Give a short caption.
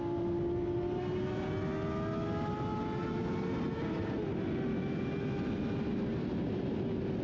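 Inline-four sport bike engine pulling hard at high speed.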